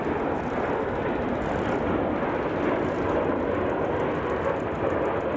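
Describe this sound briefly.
Three Mitsubishi F-2 fighters, each with a single F110 turbofan, flying past in close formation: steady jet noise with no sudden changes.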